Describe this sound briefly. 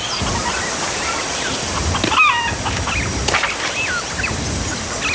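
Farmyard sounds: hens clucking and calling at intervals, mixed with bird chirps and a few sharp clicks.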